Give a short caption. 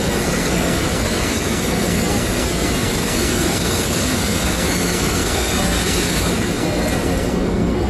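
Steady cabin noise inside a Budd-built LIRR M3 electric commuter car, an even rushing drone with a faint low hum underneath.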